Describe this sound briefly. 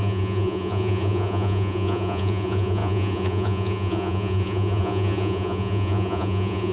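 Tormek sharpening machine running with a steady low hum while a skew chisel's bevel is held against its leather honing wheel charged with honing paste, polishing the bevel.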